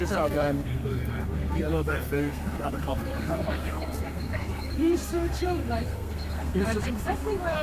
Food Market, Victoria Park, London, UK - Market
The crowd at an ethnic food market on a sunny Sunday.
MixPre 6 II with 2 x Sennheiser MKH 8020s in a rucksack.
England, United Kingdom, 5 March, 13:09